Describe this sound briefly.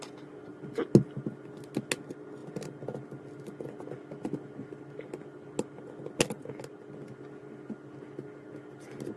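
Back cover of a Samsung Galaxy Tab 4 being pried off its frame with a plastic pick and a metal spudger: irregular sharp clicks and scrapes as the tools work along the edge and the cover's clips come free.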